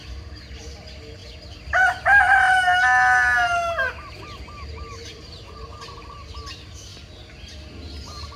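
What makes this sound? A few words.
rooster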